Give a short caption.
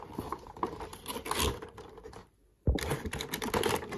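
Small plastic toy pieces being handled.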